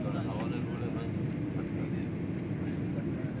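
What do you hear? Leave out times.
Steady low rumble of an airliner cabin, the even noise of the aircraft heard from a passenger seat, with faint voices of other passengers talking.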